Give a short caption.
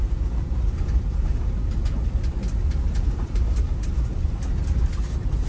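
Ford Bronco driving: a steady low rumble of road and engine noise, with scattered light clicks and rattles.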